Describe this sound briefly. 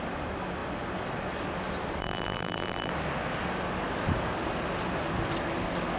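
Delhi Metro train running along an elevated track over steady road-traffic noise.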